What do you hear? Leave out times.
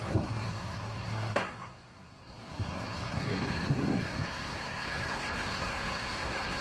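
Mercedes-Benz MBE 900 7.2-litre inline-six turbo diesel in a Freightliner M2 truck idling steadily.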